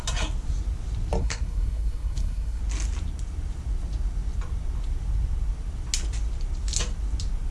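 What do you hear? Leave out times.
Hands pulling and working old plastic split loom and tape off a wire bundle, giving irregular small clicks and crackles, over a steady low rumble.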